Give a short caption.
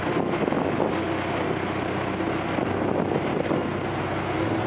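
Engines of a tin-mining suction boat running steadily and loudly, with wind buffeting the microphone.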